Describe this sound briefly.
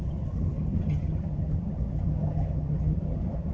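Cabin sound of a 2022 Irizar i8 coach on a Scania chassis underway on a winding road: a steady low drone of engine and road noise heard from the driver's seat, with a few faint clicks now and then.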